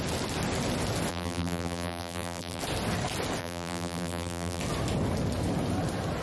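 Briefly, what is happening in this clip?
Heavy rain pouring down steadily, with thunder rumbling low underneath.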